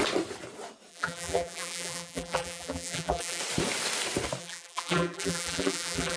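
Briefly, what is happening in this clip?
Serrated folding knife slicing through packing tape on a cardboard box, with scrapes and knocks as the cardboard flaps are pulled open.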